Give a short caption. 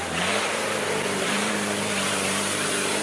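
Off-road competition 4x4's engine revved hard in repeated surges.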